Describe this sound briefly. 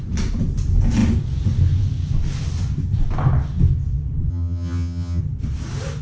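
Irregular scraping and rubbing strokes with a few light knocks, over a steady low rumble.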